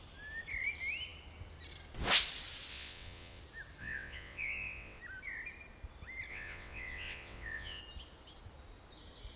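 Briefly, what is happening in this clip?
Wild songbirds singing in short chirping phrases.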